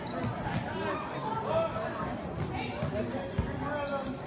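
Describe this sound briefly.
Live basketball play on a hardwood gym court: the ball bouncing, sneakers squeaking, and spectators and players calling out in an echoing hall.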